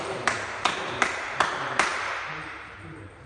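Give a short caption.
Table tennis ball being hit back and forth: sharp clicks of the ball on the bats and the table in several rallies, with short pauses between points.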